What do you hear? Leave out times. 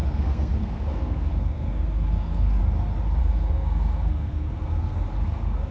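SDLG wheel loader's diesel engine running, rising and falling as it is revved while the machine manoeuvres.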